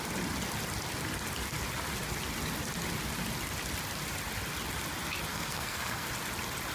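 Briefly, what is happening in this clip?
Water of a concrete fountain pool spilling over stepped ledges, a steady pattering splash and trickle, with a few faint clicks.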